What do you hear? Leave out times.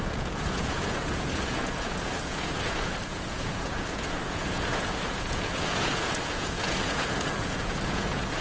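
Heavy thunderstorm rain pouring steadily onto a road and grass, with gusty storm wind.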